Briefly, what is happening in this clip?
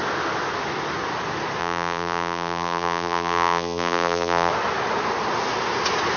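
City street traffic: a steady wash of passing cars, trucks and buses.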